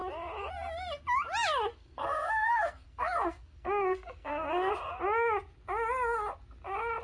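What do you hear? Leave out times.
Newborn Labrador puppies squeaking and whimpering while they nurse.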